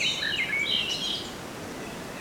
Utena, Lithuania, soundscape with birdies
21 June 2012, 17:20